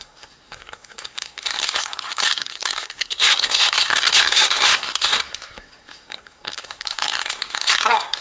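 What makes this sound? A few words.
card pack wrapper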